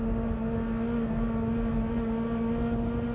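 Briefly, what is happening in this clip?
Dirt late model race car's V8 engine running hard at high revs, heard from inside the car.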